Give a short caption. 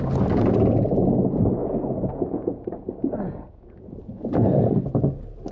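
Big black plastic culvert being dragged by hand through brush and tree limbs.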